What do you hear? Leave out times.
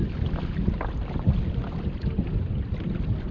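Wind buffeting the microphone: a steady low rumble, with a few faint scattered clicks.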